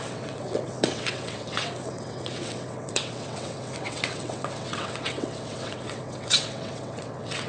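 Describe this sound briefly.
Fingers squishing and kneading raw burger mince mixed with stuffing mix and hamburger helper in a plastic bowl, giving irregular small wet crackles and clicks, with a few sharper knocks against the bowl. A steady low hum runs underneath.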